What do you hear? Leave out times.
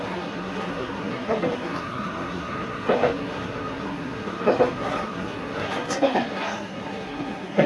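Amagi Railway diesel railcar running along the line.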